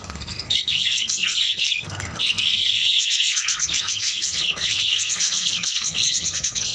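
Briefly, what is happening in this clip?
A large flock of budgerigars chattering, many high-pitched chirps and squawks overlapping without a break apart from a few brief lulls.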